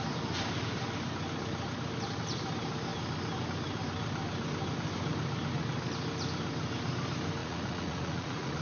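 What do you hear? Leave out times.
Steady outdoor background noise with a low rumble, with a few faint, short high chirps now and then.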